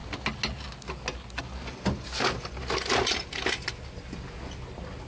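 Irregular clicks, taps and scrapes of plastic and metal as a vehicle dome light fixture is handled and the plastic zip tie holding it is cut off. A steady low hum runs underneath.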